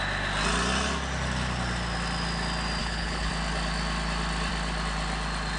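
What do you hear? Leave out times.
Big turbocharged diesel engine idling cold, with a high, steady turbo whistle over the low engine note.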